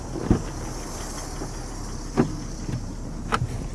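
A car's rear door being opened and a person climbing into the back seat: a few soft knocks and clicks over a low steady background hum.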